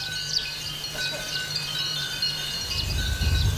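Metal chimes ringing, many high, overlapping tones struck again and again and left to ring, over a faint low hum, with a low rumble rising near the end.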